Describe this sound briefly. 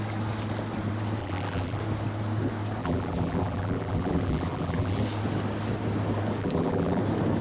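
Motorboat engine running steadily with a low, even hum, with wind buffeting the microphone and water rushing past the hull.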